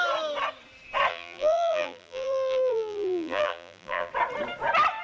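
A man's high, wordless hollering: several drawn-out calls that swell and then fall in pitch, the longest sliding down for more than a second, with short sharp shouts between them.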